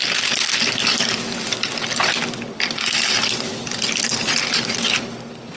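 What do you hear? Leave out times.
Thin plastic wrapper being torn and peeled off a glossy magazine by hand, crinkling and tearing in irregular spurts with short pauses.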